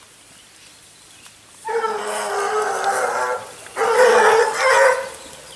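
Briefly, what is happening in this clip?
A pack of scent hounds baying in overlapping voices as they work a hare's scent line.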